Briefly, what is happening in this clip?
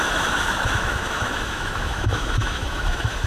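Rowing shell gliding with its oar blades dropped onto the water: a steady rush of water along the hull and dragging blades that fades as the boat slows.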